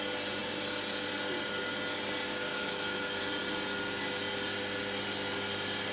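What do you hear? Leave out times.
Steady machine hum and whine from a curtain-making machine's motors, with a low hum and several higher steady tones over a hiss.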